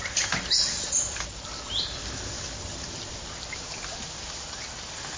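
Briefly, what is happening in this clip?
Forest ambience of birdsong.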